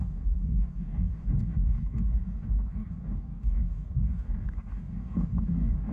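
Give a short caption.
Wind buffeting the microphone of a sailing outrigger kayak out on choppy sea, a low rumble. Water slaps and splashes against the hulls.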